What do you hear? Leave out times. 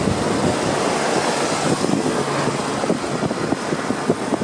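Steady outdoor roar of wind on the microphone mixed with road traffic and surf.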